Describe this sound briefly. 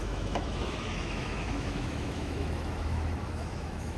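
City street traffic.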